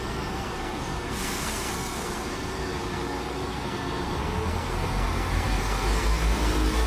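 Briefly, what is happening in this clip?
Class 172 Turbostar diesel multiple unit approaching and running into the platform, growing steadily louder.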